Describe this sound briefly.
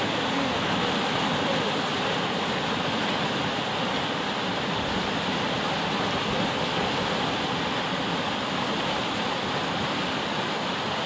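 Steady rushing of whitewater from a standing wave in tidal rapids, an even, unbroken roar of fast-moving seawater.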